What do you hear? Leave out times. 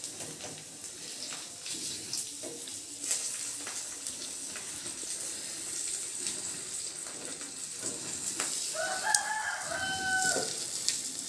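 Pieces of dried fish sizzling steadily in hot oil in a small iron pan on a gas stove.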